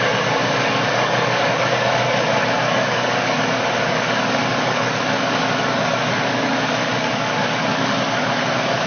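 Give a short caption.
1973 Ski-Doo Elite snowmobile's two-stroke engine idling steadily.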